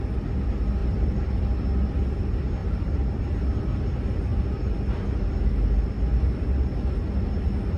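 Steady low background rumble with a faint high-pitched whine running through it, with no distinct event.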